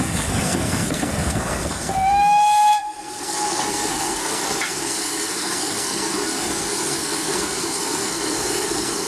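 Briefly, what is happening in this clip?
GWR 45xx small prairie tank engine 4566 sounding its steam whistle.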